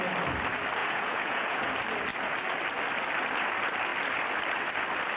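Audience applauding, a dense steady patter of clapping hands.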